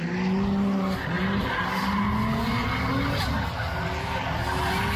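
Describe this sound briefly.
Drift cars sliding sideways through a corner, their engines revving up and down again and again while the tyres squeal and skid.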